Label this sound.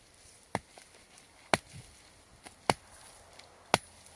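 impacts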